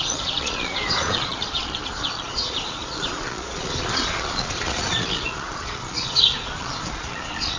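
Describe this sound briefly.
Garden birds calling: many short, high chirps throughout.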